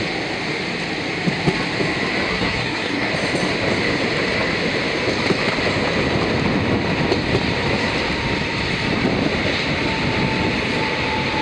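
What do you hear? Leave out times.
Passenger train running at speed, heard from an open carriage door: a steady rumble of wheels on the rails with irregular rail-joint clicks.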